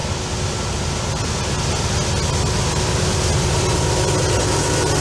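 Norfolk Southern diesel freight locomotives approaching, a low engine rumble getting steadily louder as they near.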